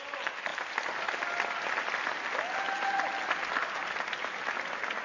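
Audience breaking into applause at the close of an opera, loud dense clapping that starts suddenly just after the orchestra's final chord, with a few shouts from the crowd mixed in.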